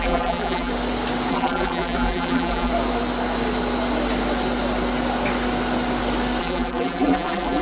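Plastic profile coextrusion line running: a steady mechanical hiss and hum of its motors and pumps, with a constant high whine. A second steady tone joins about seven seconds in.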